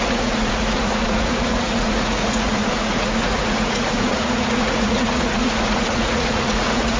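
Steady rain falling through a tree canopy, with scattered drips ticking, over a low steady hum.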